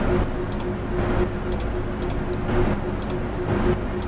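A few sharp computer mouse clicks, some in quick pairs, over a faint steady electrical hum.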